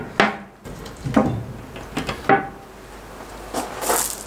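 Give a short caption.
Gloved hands working the cap off a square steel can of oil-based rust-preventive paint.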